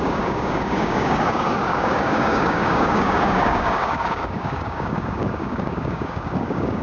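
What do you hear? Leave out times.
Steady road and wind noise inside a moving car at highway speed, with no clear engine note.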